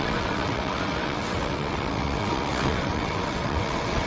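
Steady, even rushing noise of open-air city ambience heard from a high floor, with distant traffic blended into one wash and no distinct events.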